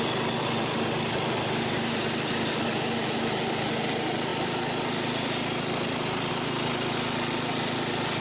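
1969 Huffy Caprice riding mower's small engine running steadily while mowing grass.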